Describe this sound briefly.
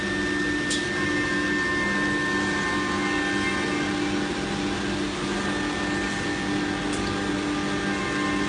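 K5 CNC router with a 6 kW HSD spindle running, a steady machine drone with several held tones.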